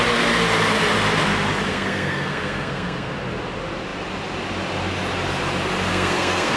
Xida Rd., East Dist., Hsinchu City - Underground lane
Traffic sound, Train traveling through, Underground lane
Zoom H2n MS+XY